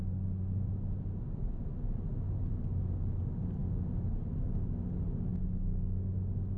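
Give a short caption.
Cabin sound of a Honda Civic Type R EP3 at a steady cruise: a steady low hum from its four-cylinder engine and HKS exhaust line over road and tyre noise.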